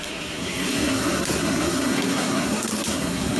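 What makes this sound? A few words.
street traffic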